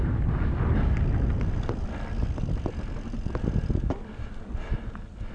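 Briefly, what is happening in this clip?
Mountain bike riding fast down a dirt singletrack: wind on the microphone and tyres on the dirt make a heavy rumble, with sharp clicks and knocks as the bike rattles over bumps.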